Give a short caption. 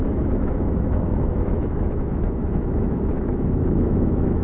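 Harley-Davidson Road King's V-twin engine running steadily at highway cruising speed, with wind rushing past the microphone.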